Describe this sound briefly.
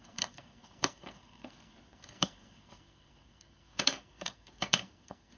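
Plastic clicks and snaps from a string-light battery pack being fitted back together: its small trap door pushed into place and the case pressed by hand. Sharp clicks come scattered, some in quick pairs.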